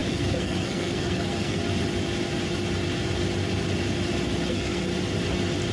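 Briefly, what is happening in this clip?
Bosch front-loading washing machine running its wool cycle, the drum motor humming steadily as the drum turns a single wet jumper.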